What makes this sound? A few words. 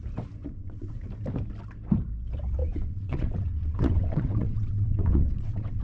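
boat on water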